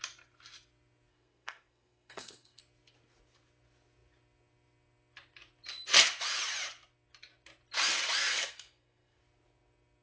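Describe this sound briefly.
Hand ratchet clicking and tool clinks on engine case bolts.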